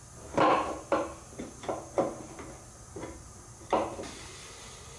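A string of sharp clicks and knocks, about eight in all, the loudest about half a second in and another just before four seconds: a hand tool knocking against the metal and plastic parts under an ATV's tank as the fuel tank is hooked back up.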